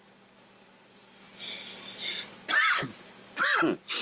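A man coughing hard twice near the end, about a second apart, after a breathy rush of air: coughing on a lungful of e-cigarette vapor.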